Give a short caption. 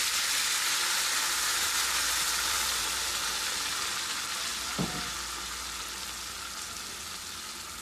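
Marsala cooking wine sizzling in a hot cast iron skillet as it deglazes the pan the chicken was fried in. The sizzle fades steadily as the pan cools.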